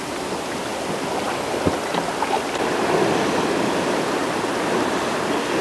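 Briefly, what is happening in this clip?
Choppy sea water lapping around a fishing kayak, heard as a steady wash.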